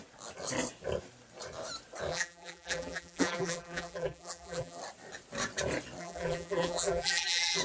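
A nursing sow grunting in short, repeated grunts as her piglets suckle, with a high-pitched piglet squeal lasting about a second, starting about seven seconds in.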